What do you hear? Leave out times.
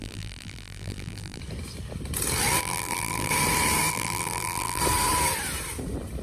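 Powered pole saw cutting overhead tree branches, running in bursts.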